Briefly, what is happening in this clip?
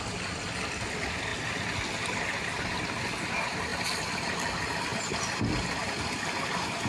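Steady rush of running water.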